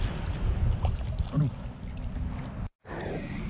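Wind buffeting the microphone in a low, steady rumble, over the splash and lap of shallow seawater. The sound cuts out for a moment about two and a half seconds in.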